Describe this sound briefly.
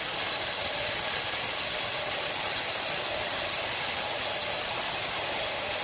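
Large horizontal band sawmill running and sawing lengthwise through a big hardwood log: a steady hissing rasp of the blade in the wood over the hum of the machine.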